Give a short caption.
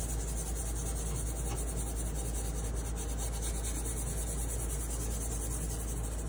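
Wax crayon rubbing back and forth across a sheet of paper on a tabletop, a steady run of coloring strokes.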